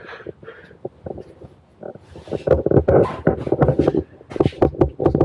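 Quilted moving blanket being pulled off a motorcycle and handled: a fast run of fabric rustles and soft knocks that starts about two and a half seconds in, after a faint start.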